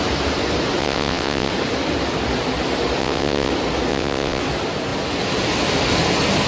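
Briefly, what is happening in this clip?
Lionel O-gauge toy trains running on tubular three-rail track.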